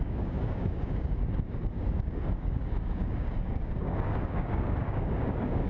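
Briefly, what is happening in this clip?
Cruiser motorcycle's engine running at road speed, heard from a camera mounted on the bike, under steady wind noise on the microphone.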